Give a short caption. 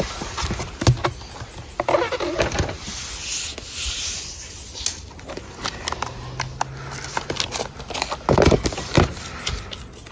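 Unboxing handling noise: cardboard box parts scraping and knocking.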